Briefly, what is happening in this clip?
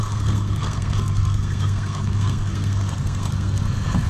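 A small boat engine running steadily at an even, low pitch, with no change in speed.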